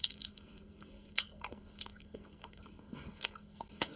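Close mouth sounds of someone biting and crunching a small candy: irregular sharp clicks and crackles, the loudest about one and a half seconds in and again about four seconds in.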